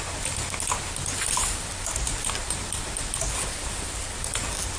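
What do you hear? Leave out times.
Irregular clicks of a computer mouse and keyboard being worked, over a steady low hum.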